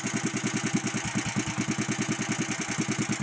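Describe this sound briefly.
Yamada VR460 18 hp single-cylinder petrol engine running steadily on test after new parts were fitted, with an even, rapid beat of firing pulses that holds at one speed.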